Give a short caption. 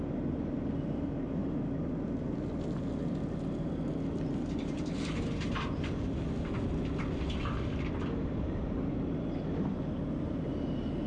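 Takeuchi TB2150 excavator's diesel engine running steadily under load.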